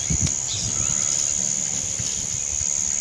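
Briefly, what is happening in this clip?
Outdoor evening ambience.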